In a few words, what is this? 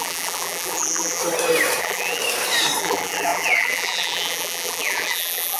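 animal calls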